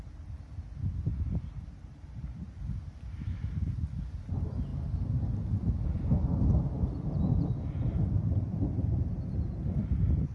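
Thunder rumbling overhead: a low rolling rumble that swells from about halfway through and stays loud.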